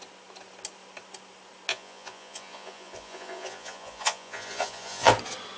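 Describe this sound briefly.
Scattered light clicks and taps from hands and a soldering iron working on a transistor CB amplifier's circuit board.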